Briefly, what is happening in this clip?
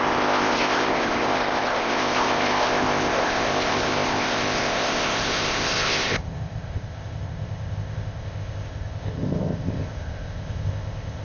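MQ-8B Fire Scout unmanned helicopter hovering: steady rotor and turboshaft engine noise with a low hum under a broad rush.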